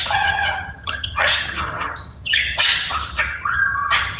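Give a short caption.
Budgerigar chattering in a quick, unbroken run of short, scratchy warbling syllables, its mimicked talk mixed with calls.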